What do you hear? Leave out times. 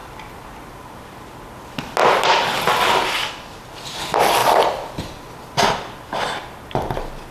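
A small metal tin of paint coating being opened and handled.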